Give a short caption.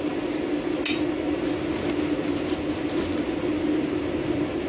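Small neodymium magnets and a steel box cutter blade clicking and clinking as they are set down on a steel welding table.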